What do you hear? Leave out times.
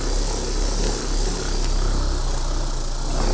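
Handheld electric buffing machine with a polishing mop running steadily, its mop rubbing over a dried mineral-based plaster wall finish to polish it smooth.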